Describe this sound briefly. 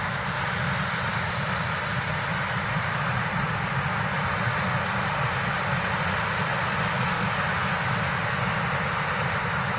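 New Holland CX combine harvester with a Geringhoff corn header running steadily while harvesting maize.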